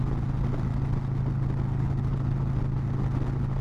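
Harley-Davidson Road Glide ST's Milwaukee-Eight 117 V-twin running steadily at freeway cruise of about 90 mph, its low drone mixed with constant wind and road noise.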